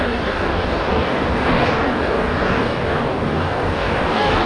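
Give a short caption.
Japan Airlines Airbus A350-900's Rolls-Royce Trent XWB engines on final approach with gear down.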